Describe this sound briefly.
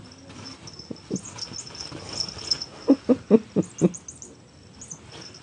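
A chihuahua puppy tussles with a toy mouse on a duvet: the bedding rustles under many quick, high chirping squeaks.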